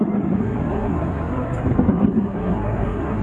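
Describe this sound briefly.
Wind buffeting the microphone aboard a fishing boat at sea.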